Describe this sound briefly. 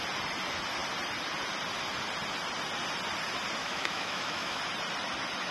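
Whangarei Falls' water rushing steadily: a continuous, even hiss of falling and running water, with a few brief clicks.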